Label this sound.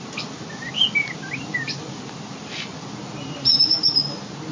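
canary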